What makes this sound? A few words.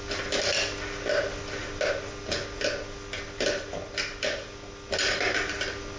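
bicycle wheel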